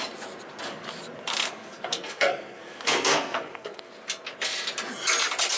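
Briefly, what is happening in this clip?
Metal hand tools clicking, clanking and scraping on metal in irregular bursts as bolts are worked loose.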